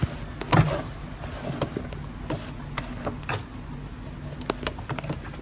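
Light, irregular clicks and ticks from hands working hair wefts and a wig cap under a sewing machine's presser foot, over a faint low hum.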